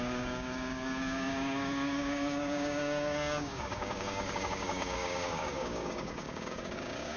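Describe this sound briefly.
Engine of a custom Simson Schwalbe scooter being ridden up, its note climbing steadily.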